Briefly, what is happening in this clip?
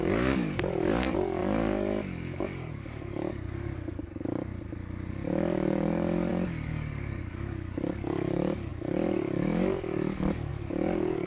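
Dirt bike engine revving up and down through the gears on a rough single-track trail, with clattering knocks from the bike over the rough ground.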